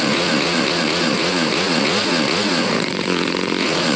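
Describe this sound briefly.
OS FS-40s four-stroke glow model engine, bored out and tuned, running at high speed on a dyno test stand.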